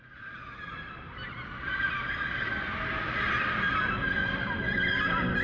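A flock of birds calling, many overlapping honking calls, fading in over the first two seconds.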